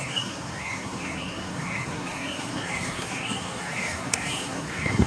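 Outdoor ambience with a high, rising chirp repeating in pairs about once a second, and a couple of dull knocks near the end.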